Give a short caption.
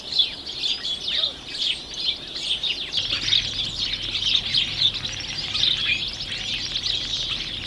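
A flock of small songbirds chirping and twittering without a break, many calls overlapping.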